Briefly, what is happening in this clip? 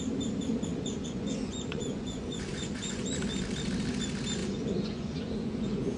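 Japanese pygmy woodpecker nestling calling from its nest hole.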